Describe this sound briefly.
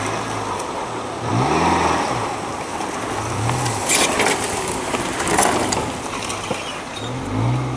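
Off-road 4x4 SUV engines working through rough, overgrown ground.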